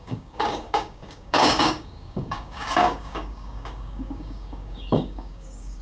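Hand-work noises from tools and metal parts being handled at a workbench: a string of separate clinks, knocks and short scrapes, the loudest about one and a half and two and a half seconds in. Faint high bird chirps come near the end.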